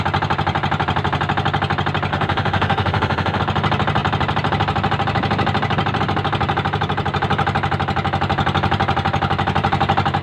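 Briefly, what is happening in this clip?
Engine of a motorized outrigger boat running steadily under way, an even, loud chugging.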